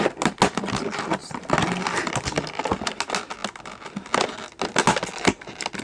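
Stiff clear plastic blister packaging crinkling and crackling as it is handled and worked open, with sharp, irregular snaps and clicks scattered throughout.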